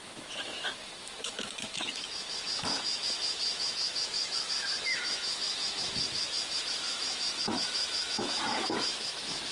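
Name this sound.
insect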